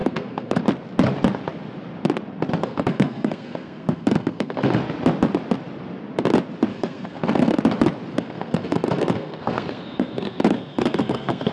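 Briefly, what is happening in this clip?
Fireworks display: a dense, continuous barrage of bangs and crackling from bursting shells.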